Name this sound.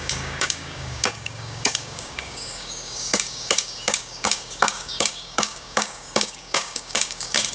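axe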